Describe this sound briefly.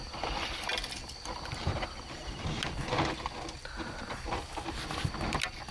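Fishing tackle being handled in a small boat.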